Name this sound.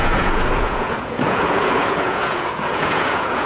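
street noise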